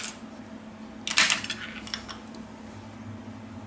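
Two brief, light clatters of small hard objects on a work surface: one right at the start and a louder one about one and a half seconds in. These are phone parts and a metal tool being set down and picked up during a phone teardown.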